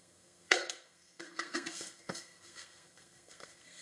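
Knocks and clatter of a scoop and supplement containers handled on a kitchen counter while measuring out powder. One sharp knock about a second in is followed by a quick run of lighter knocks and clicks.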